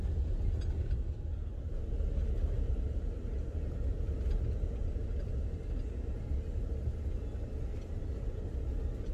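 Car driving along a dirt road, heard from inside the cabin: a steady, loud low rumble of tyres on the dirt and the engine.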